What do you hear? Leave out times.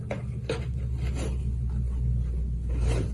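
A kitten scrabbling inside a cardboard tissue box, its claws scratching and rustling the tissues and cardboard in irregular scratches and taps, a few sharper than the rest, over a steady low hum.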